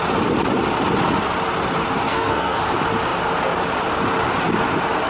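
Diesel school bus engine idling, a steady rumble with a faint constant hum.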